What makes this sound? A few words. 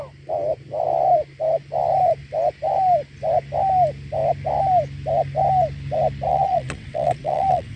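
spotted dove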